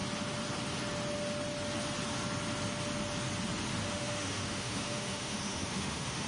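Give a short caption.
Wheat flour milling plant running: roller mills and blowers making a loud, steady machine din with a constant mid-pitched hum.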